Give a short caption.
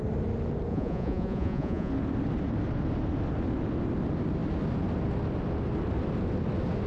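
Supercharged V8 engines of a Magnuson-supercharged Camaro SS and a Hellcat at wide-open throttle in a highway roll race, heard from a camera outside the car.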